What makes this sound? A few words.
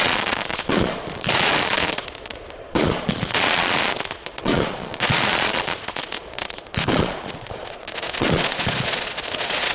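firework cake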